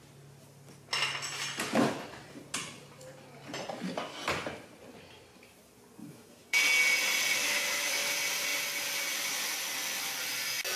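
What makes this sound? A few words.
rotary tool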